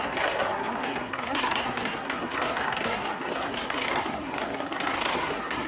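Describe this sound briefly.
Hand-cranked mangle being turned.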